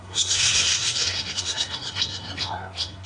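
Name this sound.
barn swallow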